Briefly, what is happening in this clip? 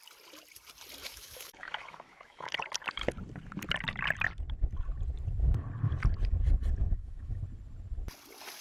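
Seawater splashing and sloshing as a swimmer in a wetsuit and fins slides off a paddleboard into the sea beside a sailboat's hull.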